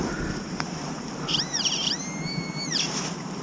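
Handheld metal-detecting pinpointer sounding as it is probed over a clod of soil, signalling a buried metal target, which is a shotgun cartridge. A few high-pitched tones slide up, hold and slide down, the longest held for about a second near the middle.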